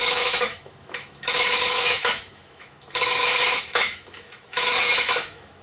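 A hoist lifting a heavy jackshaft and its V-belt pulley out of its pillow-block bearing housing, in four short ratcheting mechanical bursts about a second and a half apart.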